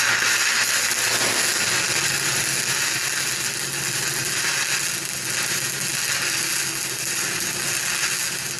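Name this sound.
welding arc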